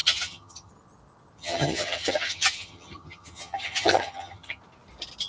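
Irregular scraping and clinking at a sliding glass door as someone works at its bottom frame, in short bursts a second or two apart.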